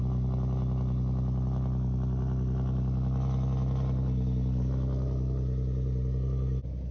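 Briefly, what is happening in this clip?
Tuned Infiniti G37's V6 engine idling steadily while it warms up from a cold start.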